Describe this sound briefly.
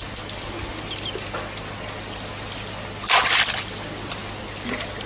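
An African elephant drinking from a swimming pool: water trickling and gushing as its trunk draws it up and empties it into its mouth.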